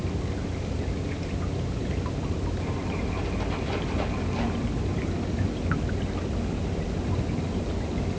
Gamle Oslo, Oslo, Norway - Oslo Hydro
Underwater recording of a tourist boat pottering about the bay, opposite the Opera. Aquarian Audio / Tascam DR40